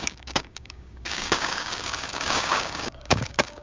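Hard candies inside a plastic bag being crushed with a stone pestle on a stone grinding slab. Noisy crinkling and grinding from about a second in, then a few sharp strikes near the end.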